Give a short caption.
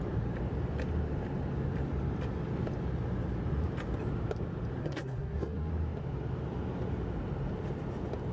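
Motor vehicle driving: steady engine hum and road noise.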